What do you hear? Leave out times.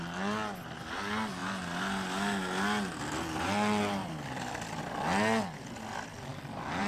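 Engine of a large-scale radio-controlled aerobatic plane.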